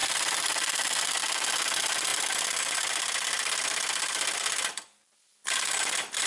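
Impact wrench hammering on a puller's forcing screw to draw a stuck flywheel off the crankshaft taper. It runs in a long burst of about five seconds, pauses briefly, then gives a second burst of just over a second.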